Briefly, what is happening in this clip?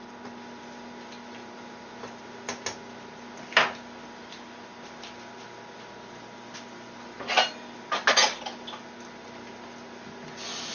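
Metal spoon and kitchenware clanking against each other a few times.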